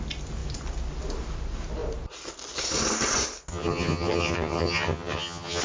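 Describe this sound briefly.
Close-miked eating of Samyang Buldak fire noodles: chewing and wet mouth clicks.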